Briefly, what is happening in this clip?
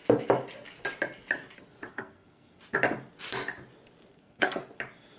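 Metal bottle opener working the crown cap off a glass beer bottle: a string of sharp metal-on-metal and metal-on-glass clinks and scrapes as the cap is pried off.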